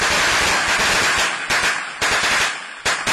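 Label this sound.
firecrackers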